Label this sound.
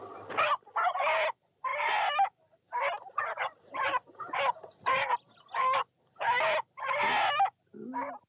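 chicken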